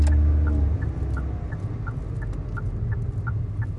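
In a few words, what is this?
car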